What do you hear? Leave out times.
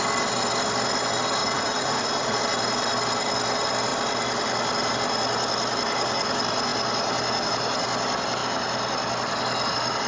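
Carbide-insert face mill on a Kearney & Trecker milling machine taking a 0.020-inch-deep cut across a raw cast iron straight-edge casting. The cut makes a steady, dense sound with several high steady whining tones over it.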